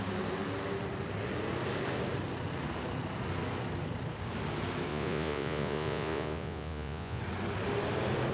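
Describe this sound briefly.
Several demolition derby cars' engines running at high throttle, the pitch climbing and falling as they rev.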